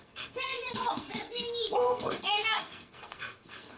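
XL Bully dog whining and yelping excitedly in short, high-pitched calls that bend in pitch, loudest about two seconds in.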